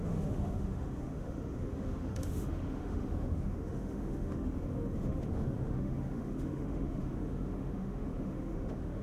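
Steady road and engine rumble heard from inside a moving car.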